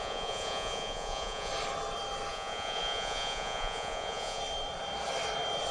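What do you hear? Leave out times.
Aircraft turbine engines running with a steady high whine over a broad roar.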